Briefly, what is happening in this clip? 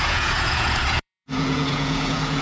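Wind rushing over the microphone on a moving chairlift.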